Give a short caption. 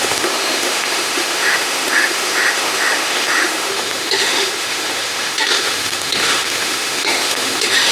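Chopped onions and green chillies sizzling in hot oil in an aluminium kadai, with a steady frying hiss.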